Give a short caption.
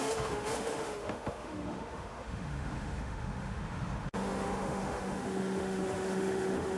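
V8 engines at full throttle in a roll race from about 40 mph, heard from inside one of the cars.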